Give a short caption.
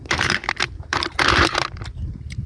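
Close-up chewing and wet mouth sounds of a man eating cooked small snails, with a few louder smacking bursts. Many light clicks come from snail shells knocking together on the metal tray.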